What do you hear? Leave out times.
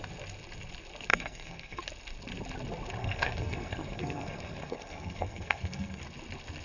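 Scuba divers' exhaled air bubbling out of their regulators, recorded underwater.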